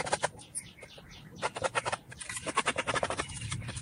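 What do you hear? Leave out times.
Metal cutlery scraping and spreading thick paint across a textured canvas board: a dry, rasping scrape in quick back-and-forth strokes, broken by a few short pauses.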